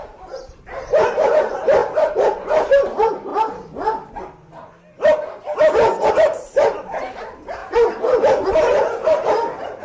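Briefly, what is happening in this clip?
Several dogs barking over and over in loud bouts.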